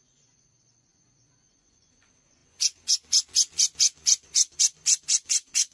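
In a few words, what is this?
bulbul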